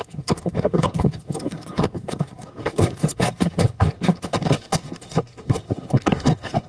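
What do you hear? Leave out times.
Thin copper refrigerant tubing being pulled and worked out of broken foam insulation in a refrigerator's sheet-metal liner.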